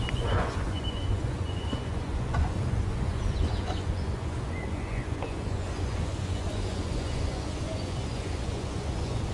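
Outdoor ambience: a steady low rumble with a few faint bird chirps now and then.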